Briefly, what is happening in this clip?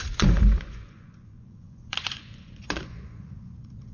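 A hammer striking a bearing race and seal driver to drive an old oil seal out of the cast-iron PTO housing of an International Harvester 1066 tractor. Light metallic clicking comes first.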